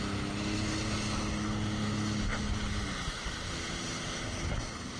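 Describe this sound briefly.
Jet ski engine running under way, its pitch stepping up and down several times as the throttle changes.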